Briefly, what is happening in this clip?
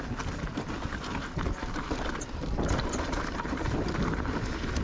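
Electric mountain bike rattling and clattering over rough dirt trail on a fast descent, tyres rumbling with a constant run of small knocks and jolts.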